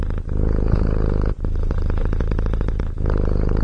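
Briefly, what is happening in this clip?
Tabby cat purring loudly close up.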